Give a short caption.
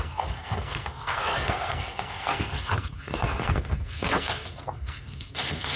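Paper and cardboard rustling and sliding as sheets and a card backing are pulled out of a mailing envelope and handled, with irregular crinkles and light taps.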